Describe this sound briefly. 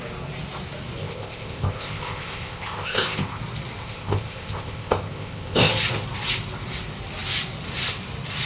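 A few light knocks.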